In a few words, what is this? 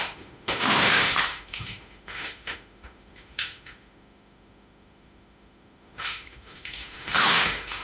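footsteps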